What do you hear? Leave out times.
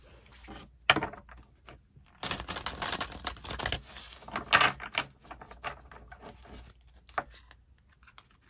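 A deck of tarot cards being shuffled by hand: uneven runs of soft flicks and rustles of card against card, with short pauses between.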